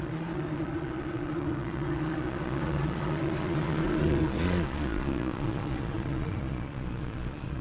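1969 Chevrolet Nova SS's 350 small-block V8 running under throttle as the car is driven. Its pitch creeps up, then drops sharply about four and a half seconds in, and the engine carries on at a lower, steady pitch.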